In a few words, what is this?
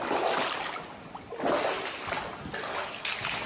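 footsteps in water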